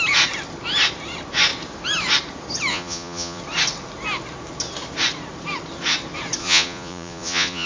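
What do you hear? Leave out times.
Birds calling.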